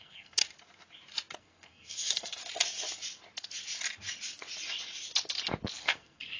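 Small plastic Lego bricks clicking and tapping on a wooden tabletop as they are picked up and pressed on, with brief rustles of paper from the instruction booklet.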